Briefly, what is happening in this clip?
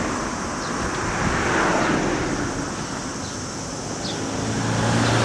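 Road traffic.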